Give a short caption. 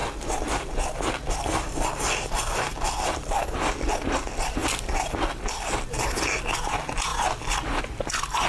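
Biting into and chewing a frosty block of ice: a continuous run of crisp crunches.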